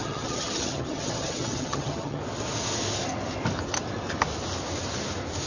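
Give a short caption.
Stain being worked back and forth onto a wooden deck board with a paint applicator.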